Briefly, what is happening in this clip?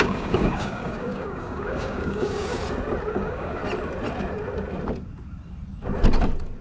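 Onboard sound of an Element RC Enduro Trailrunner scale RC trail truck driving over rough ground.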